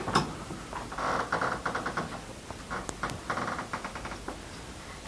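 A door being opened: a sharp latch click, then faint runs of rapid creaking ticks.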